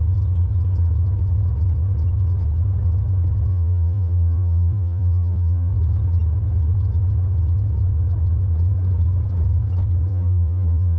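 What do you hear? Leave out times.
Case IH tractor engine running steadily under load while powering a square baler, a deep, unbroken drone heard from inside the cab, with a faint steady whine above it.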